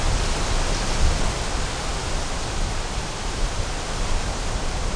Tempelhof, Berlin, Deutschland - leaves in wind
leaves in wind
(Sony PCM D50)
27 March 2016, ~14:00